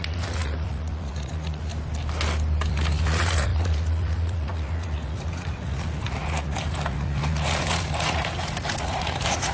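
Crumpled paper trash rustling and crinkling as it pours out of a tipped toy front loader garbage truck and drops onto dirt, with a few sharp clicks early on from the truck's body being handled. The pouring gets denser in the second half, over a steady low hum.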